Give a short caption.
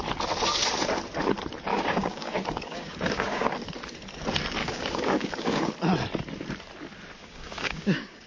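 Mountain bike clattering over a rocky singletrack at speed, tyres crunching on stones and gravel with rapid knocks from the frame and chain.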